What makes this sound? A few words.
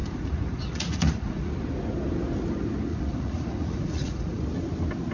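hive tool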